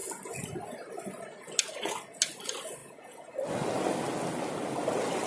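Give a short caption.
A few sharp clicks and light handling knocks over a faint background.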